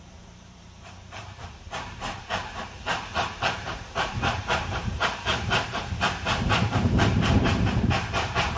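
1941 ALCo 2-8-2 Mikado steam locomotive climbing a grade. Its exhaust chuffs about three times a second, starting about a second in and growing louder as it nears, over a low rumble.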